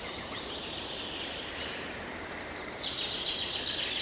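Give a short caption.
Songbirds singing.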